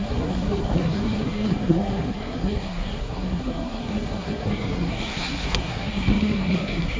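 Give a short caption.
Wind buffeting the microphone outdoors, an uneven low rumble that swells and fades.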